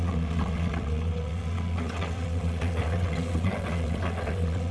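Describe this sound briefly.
Volvo EC210B crawler excavator's diesel engine running steadily as the machine works its bucket and crawls down a rocky slope, with a wavering whine over the engine hum. Sharp knocks and clanks of steel on rock come now and then.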